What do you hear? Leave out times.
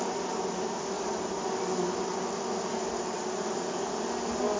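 Many honey bees buzzing at a hive entrance, their wingbeats blending into a steady hum with several held tones.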